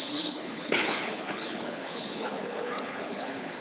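Small birds chirping with short, high, repeated calls, loudest in a burst at the very start, with one sharp click about a second in. A murmur of voices runs underneath.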